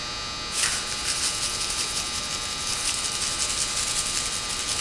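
Glass shaker of garlic salt being shaken over a raw ham: a faint, rapid hiss of fine ticks as the granules rattle out, starting about a second in.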